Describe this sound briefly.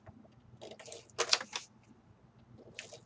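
Paper being handled and shifted on a cutting mat: short rustling, scraping bursts with a few sharp clicks.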